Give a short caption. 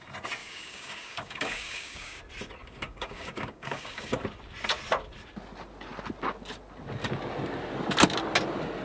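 Thunderstorm: steady rain with scattered sharp clicks and knocks.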